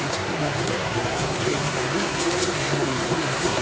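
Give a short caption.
Steady roar of a commercial kitchen's gas range burning on a high flame and its exhaust hood, with a constant mid-pitched hum.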